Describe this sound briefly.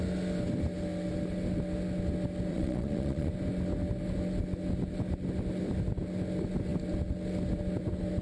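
Outboard motor pushing a small skiff over a rush of wind and water.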